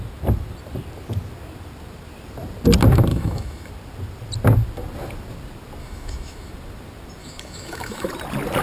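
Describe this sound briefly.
A few knocks against a sit-on-top kayak's hull.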